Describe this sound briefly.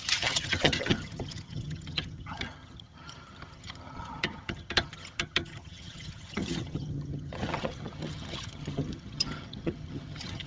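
Water splashing beside a kayak as a hooked snook thrashes at the surface and is scooped into a landing net.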